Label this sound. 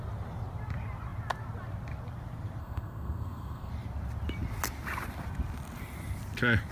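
outdoor ambience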